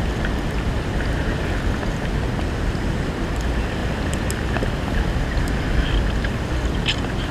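Underwater ambience picked up by a camera in its housing: a faint, steady hiss with a low rumble and a few scattered faint clicks, one a little louder near the end.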